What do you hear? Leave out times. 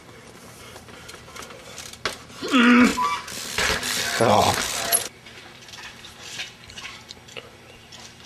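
Trials bike hopping and balancing on a tree stump: scattered metallic clinks and knocks from the wheels, chain and frame.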